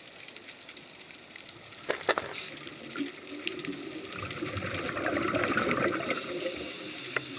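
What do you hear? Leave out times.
Underwater scuba breathing.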